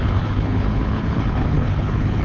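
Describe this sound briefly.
KTM RC8R's V-twin engine pulling hard under acceleration as the rider upshifts with the quickshifter, over heavy wind noise from riding at speed.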